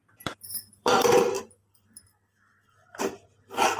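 Metal utensils clinking and scraping against an aluminium pot of thick ragi dough, in a few short ringing bursts, as the spatula is worked and a metal lid is brought onto the pot.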